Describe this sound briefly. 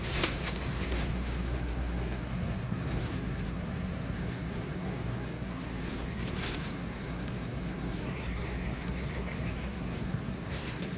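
Steady high insect drone.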